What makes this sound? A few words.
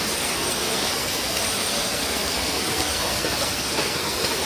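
river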